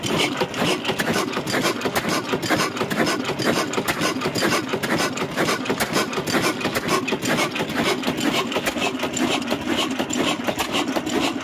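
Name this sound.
diesel engine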